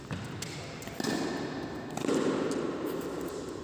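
Tennis ball struck by a racket at the net on an indoor hard court: a faint pop early on, then two sharp pops about a second apart, each with a short echo in the hall.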